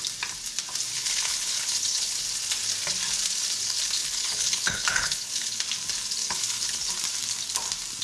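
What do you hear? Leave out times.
Onions sizzling in hot oil in a frying pan, with a utensil scraping and clicking against the pan as they are stirred.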